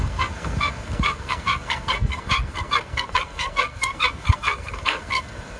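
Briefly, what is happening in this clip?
Bow drill: a driftwood spindle squeaking in a driftwood hearth board, one squeak with each stroke of the bow, as the friction heats the wood until it smokes.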